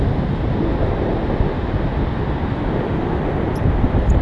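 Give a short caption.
Steady rushing and buffeting of wind on the camera microphone from the airflow of a paraglider in flight.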